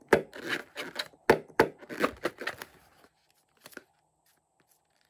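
Hands squeezing and rubbing a filled rubber balloon, the rubber creaking and crackling in a quick run of short strokes that stops about three seconds in, leaving only a few faint clicks.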